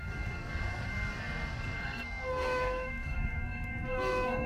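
Railroad crossing warning bells ring over the low rumble of an approaching train. About two seconds in, the train's horn joins with a held chord and short blasts.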